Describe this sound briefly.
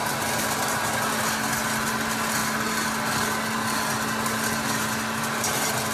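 Toro Ultra corded electric blower vac running in vacuum mode, sucking up dry fallen leaves.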